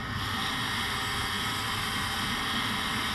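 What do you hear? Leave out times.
Arctic Cat two-stroke snowmobile running at speed, engine drone mixed with wind rushing over the microphone, heard from the rider's seat.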